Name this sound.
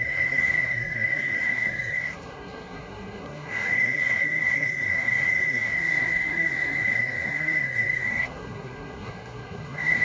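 human whistling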